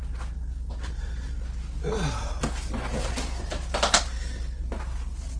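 Cardboard box and packing being handled: rustling around two seconds in and a sharp knock just after four seconds, over a steady low hum.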